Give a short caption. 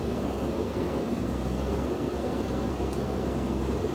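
Diesel engine of a JCB backhoe loader running steadily, with no sudden knocks or changes in pitch.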